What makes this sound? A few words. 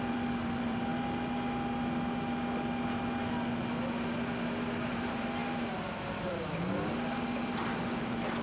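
crane engine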